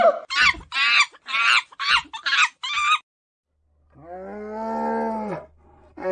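Monkeys shrieking: a quick run of short, high-pitched calls that bend in pitch. After a pause a second animal gives two long calls, each held at one steady pitch, with a short call between them.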